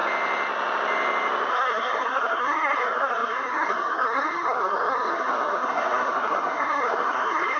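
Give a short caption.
Radio-controlled model truck with an engine sound module.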